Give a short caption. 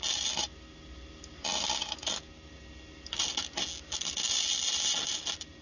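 MIG welder crackling as it lays a series of short welds on the sheet-steel rear floor pan of a car. The bursts start short and choppy.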